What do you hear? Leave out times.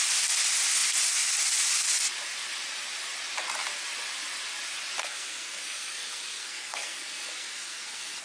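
Hot oil sizzling steadily in a frying pan around tofu-and-lupin fries, with a few sharp clicks of utensils on the pan.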